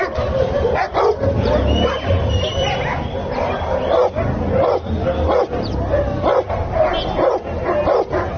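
Dogs barking and yipping over and over, with a few high whines in between.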